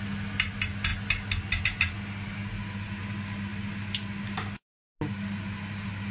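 Metal kitchen tongs clicking and tapping, about eight quick clicks over a second and a half, as boiled potatoes are set into a cast-iron skillet, with two fainter taps later. A steady fan hum runs underneath, and the sound drops out for a moment about four and a half seconds in.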